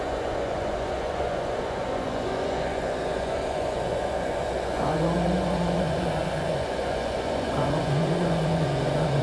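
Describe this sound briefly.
Electric heat gun blowing steadily on a wooden aileron, softening the cured T-88 epoxy joints so the parts can be pried apart.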